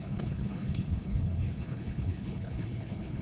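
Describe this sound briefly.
Steady low rumble of a heavily loaded semi truck driving at highway speed on a slushy road, heard from inside the cab.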